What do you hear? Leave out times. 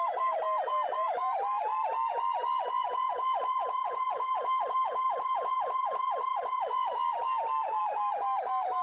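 Two vintage police sirens sounding together.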